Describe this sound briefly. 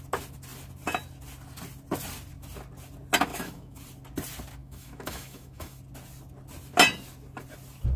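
Light scattered clicks and taps of tools being handled.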